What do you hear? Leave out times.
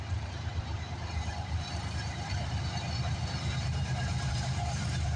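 Diesel locomotives of an approaching Norfolk Southern freight train, a low engine rumble growing steadily louder as the train nears.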